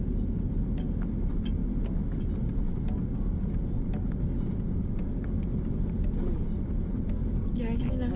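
Steady low rumble of a car's engine and tyres on the road, heard from inside the cabin while driving, with a few faint light clicks.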